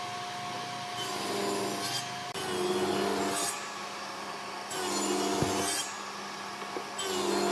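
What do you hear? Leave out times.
Table saw running with a steady hum, its blade cutting a wooden block in a regular run of short passes, each pass a louder surge of sawing.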